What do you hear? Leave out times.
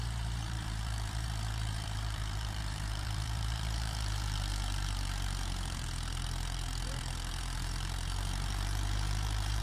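ACE DI-350 tractor's diesel engine running steadily while it works through mud.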